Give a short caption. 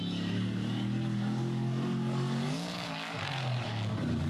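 Lifted mud-bog trucks' engines revving hard, pitch sweeping up and falling off again and again as the trucks spin their tires through mud and over dirt jumps, with a haze of tire and mud spray noise underneath.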